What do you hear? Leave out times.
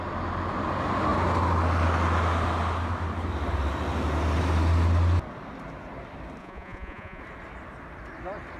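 Fast road traffic.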